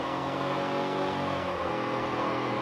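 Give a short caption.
Car doing a burnout: the engine revs up right away and is held high, wavering, while the spinning rear tyres squeal on the asphalt.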